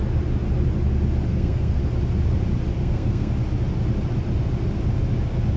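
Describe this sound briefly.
Deep, steady rumble of a large passenger ferry's engines and propellers as it manoeuvres away from the pier.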